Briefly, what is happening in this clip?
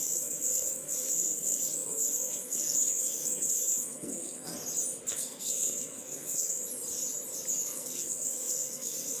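Crickets chirping in a steady, high, rapidly pulsing trill.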